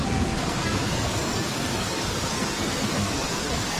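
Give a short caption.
Florence Falls' cascades pouring into the plunge pool: a steady, even rushing of falling water.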